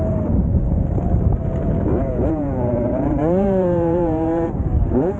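Motocross dirt bike engine revving as it is ridden hard on a dirt track, its pitch sagging and then climbing sharply about two seconds in and again near the end as the throttle is opened, with wind rumbling on the microphone.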